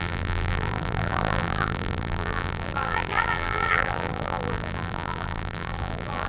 Ln., Sec., Bao’an St., Shulin Dist., New Taipei City - in the traditional market
in the traditional market, Cicada sounds, Traffic Sound
Sony PCM D50+ Soundman OKM II